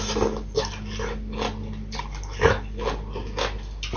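Close-up eating sounds: a mouthful of spicy som tam with khanom jeen rice noodles and crisp raw vegetables being sucked in and chewed, with a string of irregular wet clicks and crunches, the loudest about two and a half seconds in.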